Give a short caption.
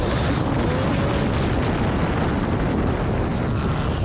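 1991 Yamaha WR250 two-stroke engine under race load, revving up and falling back over and over as the rider works the throttle and gears.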